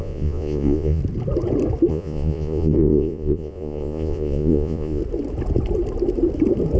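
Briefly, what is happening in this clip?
Muffled water noise heard from underwater through a GoPro's waterproof housing: a deep, uneven rumble that surges and dips.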